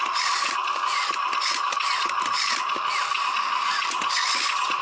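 Small electric motor of a Huina RC dump truck's tipping mechanism whining steadily while the bed raises, with dirt and small stones ticking and rattling as they slide out of the bed.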